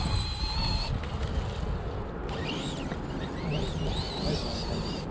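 Tekno MT48.3 electric RC monster truck's brushless motor whining as it is driven on a 6S LiPo: a steady whine that cuts off about a second in, then returns, rising and falling with the throttle. Wind rumbles on the microphone throughout.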